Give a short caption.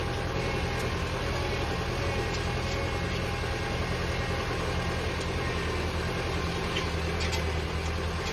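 Zetor 4011 tractor's four-cylinder diesel engine running steadily.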